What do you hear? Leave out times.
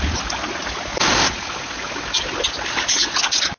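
Metal spoon scooping soft ice cream from a tub and dropping it onto a ceramic plate: a few short, separate scraping and wet squelching noises.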